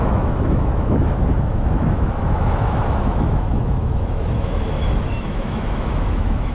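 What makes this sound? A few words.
car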